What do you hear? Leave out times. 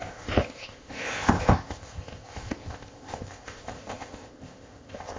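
Cardboard shipping case being cut open and unpacked: a box cutter slicing through the tape and cardboard flaps scraping and rustling in several rushes, with scattered clicks and knocks from handling.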